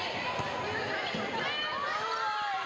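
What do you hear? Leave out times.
Volleyball match sounds in a gym: the ball being struck and bouncing on the hardwood court at intervals, over a constant chatter of players' and spectators' voices.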